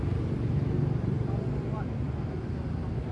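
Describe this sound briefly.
A group of men's voices chanting together, over steady street traffic noise.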